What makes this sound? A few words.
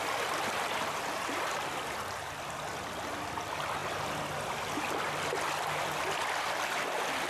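water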